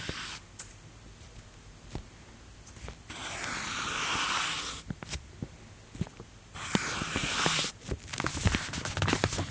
Pencil - drawing lines
Drawing lines with a pencil on paper. Recorded on a Zoom H6. Unprocessed.
pencil, lines, drawing, art, line, stationery, draw, artistic, paper, close, write, writing